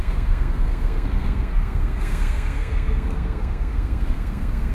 Zhiben, Taitung City - Environmental sounds
Traffic Sound, Town, Plaza in front of the temple, Environmental sounds, Binaural recordings, Zoom H4n+ Soundman OKM II ( SoundMap20140117- 3)
Taitung County, Taiwan